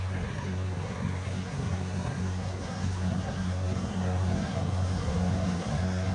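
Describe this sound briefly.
Kubota rice combine harvester running as it cuts and threshes rice: a steady diesel engine hum with the clatter and rush of the cutting and threshing gear, growing louder as the machine comes close.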